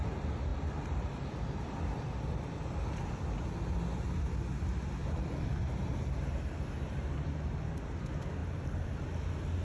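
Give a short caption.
Steady low outdoor rumble.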